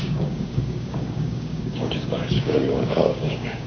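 Room tone of an old lecture recording: a steady low hum and hiss. There is a brief noise right at the start, and faint indistinct scuffs and a low murmured voice about two to three and a half seconds in.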